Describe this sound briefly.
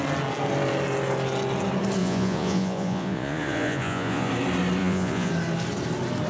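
Historic racing cars passing one after another, their engines revving hard. Each engine note rises in pitch as the car accelerates out of the corner, breaking off and climbing again at each gear change.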